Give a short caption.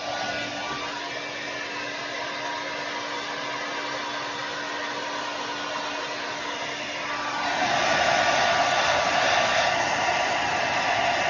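Handheld hair dryer blowing hair dry.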